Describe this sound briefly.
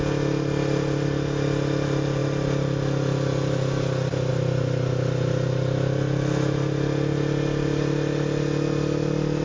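Sport motorcycle engine running steadily at cruising speed, its pitch drifting gently up and down with the throttle, over rough wind rumble on the microphone.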